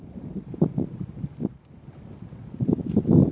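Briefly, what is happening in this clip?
A golf club striking a ball.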